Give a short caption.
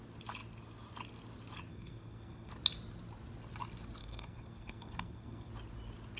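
Close-miked chewing of a steak quesadilla dipped in spicy guacamole sauce: faint, with scattered small clicks and crunches of the crisp tortilla.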